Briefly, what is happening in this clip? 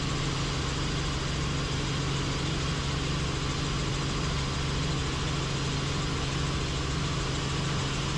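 Helicopter in flight: a steady, loud engine-and-rotor drone with a strong low hum and a faint high whine above it.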